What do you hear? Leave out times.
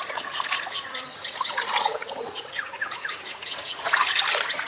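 Muddy water sloshing and gurgling as hands grope through a shallow, weedy ditch for fish.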